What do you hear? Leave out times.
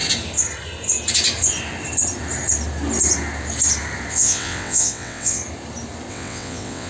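House sparrow nestlings begging at the nest box.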